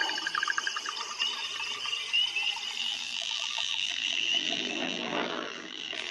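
Rainforest soundscape played back from a smartphone's sound demo: rapid, evenly repeated frog-like chirps and trills.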